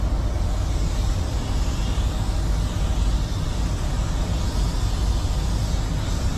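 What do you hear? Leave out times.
Steady rush of air in a paint spray booth: a low ventilation rumble under the hiss of a compressed-air gravity-feed spray gun laying down paint.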